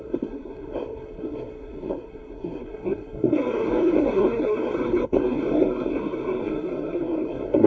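Spirit box sweeping through radio stations: a choppy wash of static with brief snatches of broadcast sound. It gets louder about three and a half seconds in.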